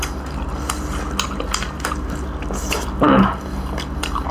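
Mouth sounds of eating roasted duck: chewing and biting, with many small wet clicks and smacks. A brief louder sound comes a little past three seconds in, over a steady low hum.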